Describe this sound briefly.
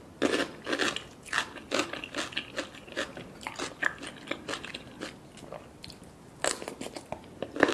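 Close-miked eating sounds of a person chewing, with bursts of crisp crunching bites.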